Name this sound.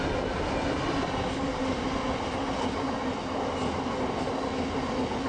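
freight train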